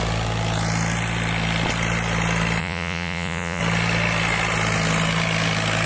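Tractor diesel engine running steadily at an even pitch while it pulls a trolley heavily loaded with sugarcane.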